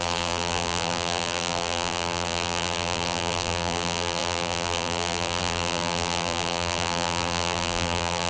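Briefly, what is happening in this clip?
Steady heavy rain falling during a thunderstorm, an even hiss throughout.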